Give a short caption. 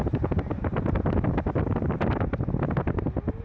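Wind buffeting the microphone: a loud, irregular low rumble that flutters rapidly.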